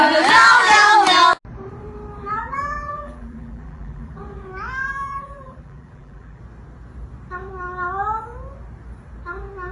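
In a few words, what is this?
cat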